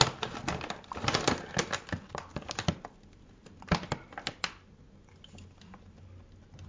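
Crinkling and clicking of a plastic tortilla-chip bag and chips being handled. The noise is dense for about three seconds, then a few scattered clicks before it goes quiet.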